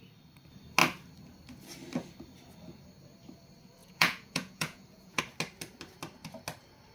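A freshly hard-boiled egg being tapped on a tabletop to crack its shell for peeling: a single knock about half a second in, then a quick run of about ten sharp taps and cracks, about four a second.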